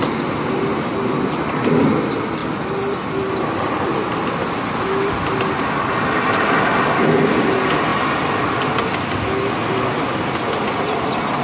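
Insects buzzing in a steady, high, even drone over a low background hum, with three short louder bumps about five seconds apart.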